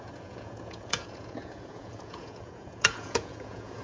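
A spoon knocking against the side of an enamel pot of chili as it is stirred: four sharp clicks, the loudest a quick pair about three seconds in, over a steady low hum.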